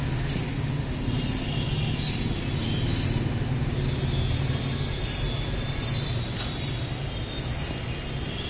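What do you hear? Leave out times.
Budgerigar chicks in the nest box peeping faintly.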